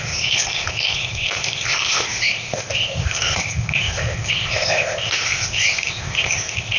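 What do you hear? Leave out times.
Frog chorus.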